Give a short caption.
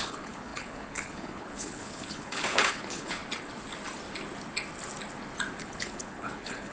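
A person eating rice and fish with their hands.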